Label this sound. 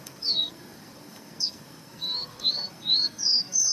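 songbird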